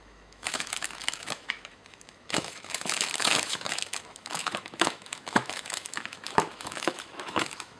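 Paper leaflets and packaging being handled, with rustling and crinkling in irregular bursts and small sharp taps. It starts about half a second in and is busiest around the middle.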